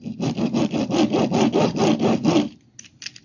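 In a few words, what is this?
plastic toy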